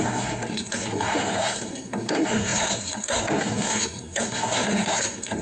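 A plastic spoon stirring water with melting coconut-soap cubes in an aluminium saucepan, scraping and knocking against the pan about once a second.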